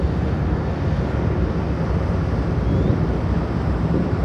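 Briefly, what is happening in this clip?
Powerboat engines running at speed, mixed with spray and the surf.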